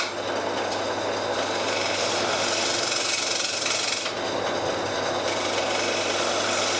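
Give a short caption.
Wood lathe running, with a hand-held turning tool cutting into the face of a spinning wooden disc: a steady rasping hiss of shavings over the motor's hum.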